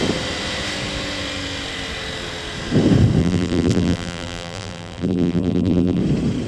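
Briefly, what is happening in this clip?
Motorcycle riding in traffic, heard through a helmet-mounted camera: engine and wind noise swelling and easing.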